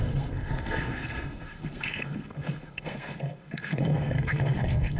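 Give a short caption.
Underwater scuba diver's breathing through a regulator: long rumbling bursts of exhaled bubbles that come and go, with short hisses of inhalation in between.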